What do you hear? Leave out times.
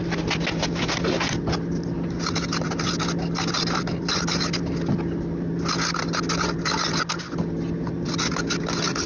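Irregular scraping and light tapping of a stir stick in a plastic cup as epoxy resin is mixed with mica powder.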